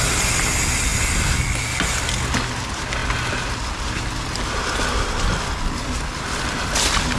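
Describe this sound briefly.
Mountain bike rolling along a dirt forest singletrack: a steady low rumble of tyres and air on the handlebar-view microphone, with scattered clicks and rattles from the bike over roots and bumps.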